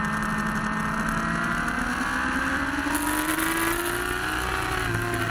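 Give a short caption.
Motorcycle engine heard from on board at track speed, over a steady rush of wind.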